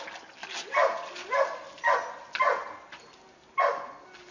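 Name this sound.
dog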